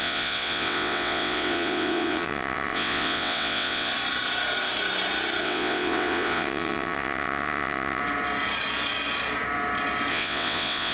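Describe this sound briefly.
A gouge cutting a spinning block of cocobolo on a wood lathe while profiling a domed top: a continuous scraping hiss of the cut over the lathe's steady hum. The hiss breaks off briefly several times as the tool leaves the wood.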